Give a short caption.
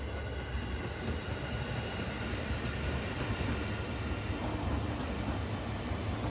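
An electric commuter train passing on a nearby track: a continuous loud rumble and rattle of wheels on rails.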